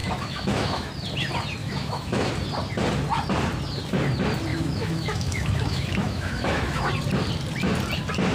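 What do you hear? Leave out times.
A flock of Muscovy ducks and ducklings feeding on rice bran.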